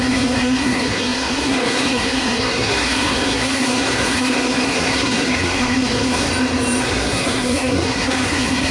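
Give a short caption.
Double-stack intermodal well cars rolling past on steel rails.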